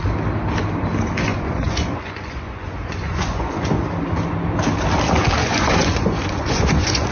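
Thin plastic wrapping crinkling and rustling as a boxed router is handled inside it, with scattered small clicks and taps; the crinkling gets louder about four and a half seconds in.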